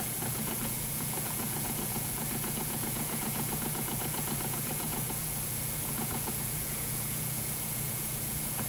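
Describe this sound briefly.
Homemade magnet pulse motor running steadily at speed, a constant even hum with no change in pitch.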